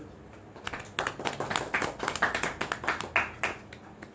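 A small audience applauding: scattered hand claps start about a second in and die away near the end.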